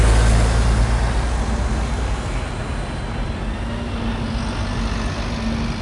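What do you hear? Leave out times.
Steady city-centre traffic: cars and double-decker buses running past, with a constant engine hum.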